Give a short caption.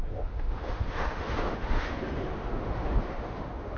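Wind buffeting the microphone in gusts over open sea, with water sloshing and lapping close by.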